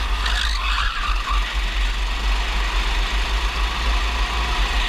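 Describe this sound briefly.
Onboard sound of a racing kart at speed: its engine running steadily under heavy wind rumble on the kart-mounted camera's microphone.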